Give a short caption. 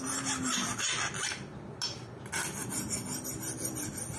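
Steel hand file rasping back and forth across the edge of a hand-forged axe head, stroke after stroke, in runs broken by short pauses: the blade edge being filed.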